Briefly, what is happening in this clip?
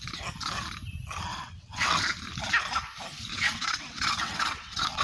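A troop of vervet monkeys calling: many short chattering calls and squeals in quick, irregular succession, over a low rumble.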